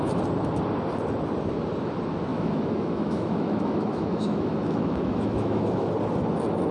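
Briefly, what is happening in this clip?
Steady background noise, even and unbroken, with a faint thin high whine and a few faint clicks.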